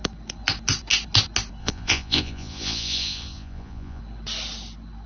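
Rapid series of sharp plastic clicks as snap-fit parts of a Blokees Transformers Bumblebee model kit are pressed together, about a dozen in the first two and a half seconds. Two short hissing swishes follow.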